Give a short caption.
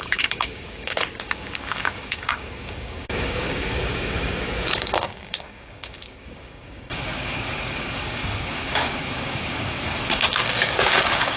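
Brittle objects cracking and snapping as a car tyre rolls over and crushes them, over the car's low rumble.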